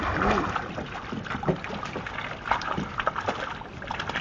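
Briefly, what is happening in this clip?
Water sloshing and trickling against the side of a boat at a fish trap net, with scattered light knocks and clicks.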